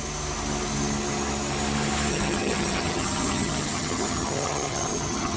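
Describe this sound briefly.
Twin Otter's two Pratt & Whitney PT6A-27 turboprop engines and propellers heard from inside the cockpit, running steadily at low power while the aircraft moves on the water.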